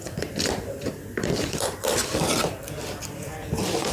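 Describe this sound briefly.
Cardboard shipping box being handled and opened by hand: scattered short rustles, scrapes and crinkles of cardboard and packing tape.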